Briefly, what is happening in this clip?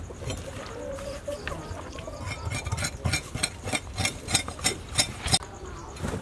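Knife scraping the salt-rubbed skin of a large fish head in a plastic basin to clean it.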